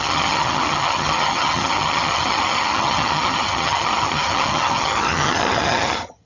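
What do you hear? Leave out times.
MAP gas torch burning steadily, its flame held on a hex bolt head to heat it red hot.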